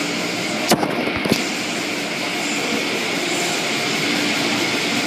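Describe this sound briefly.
Automatic car wash heard from inside the car: a steady wash of water spray and brushes working over the body and glass.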